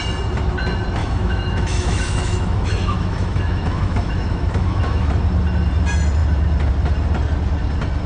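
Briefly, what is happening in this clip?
Freight train with several diesel locomotives passing close by, engines rumbling low and steady. Wheels click over rail joints and squeal briefly a few times.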